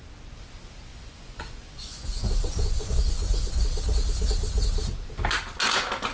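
Kitchen knife blade being stroked across a sharpening whetstone: a steady gritty scraping starts about one and a half seconds in and runs for about three seconds, as the edge is worked to raise a burr. A couple of sharper knocks follow near the end.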